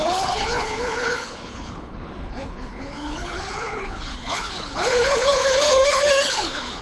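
Alpha .21 five-port nitro engine in a radio-controlled car revving up and down as the car laps the track. Its pitch climbs and drops several times, and it is loudest at a sustained high-pitched full-throttle run from about five seconds in, then backs off near the end.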